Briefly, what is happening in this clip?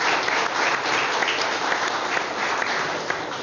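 Applause.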